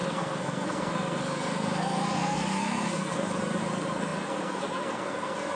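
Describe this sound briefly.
A motor vehicle engine running steadily close by.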